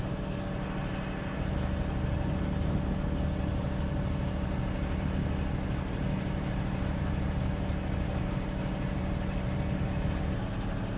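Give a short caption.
A tour boat's engine running steadily under way, a constant drone.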